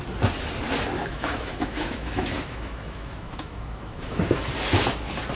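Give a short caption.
Cardboard shipping box being opened and handled.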